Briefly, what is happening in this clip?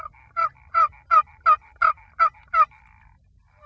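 Wooden turkey box call yelping like a hen turkey.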